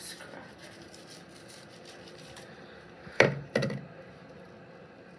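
Two short knocks close together, about half a second apart, a little over halfway through, over quiet handling sounds.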